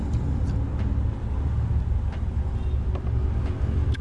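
Steady low rumble of a car engine idling, heard from inside the cabin, with scattered small clicks of close-up chewing.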